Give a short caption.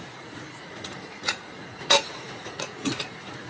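Ragdoll cat eating from a stainless steel bowl: irregular light clicks and clinks against the metal.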